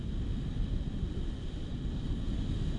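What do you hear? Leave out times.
Wind rushing over the microphone of a camera carried on a tandem paraglider in flight.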